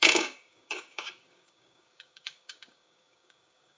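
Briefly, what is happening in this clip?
Plastic LEGO pieces being handled and snapped together.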